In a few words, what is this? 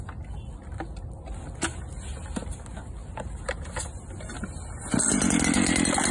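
brushcutter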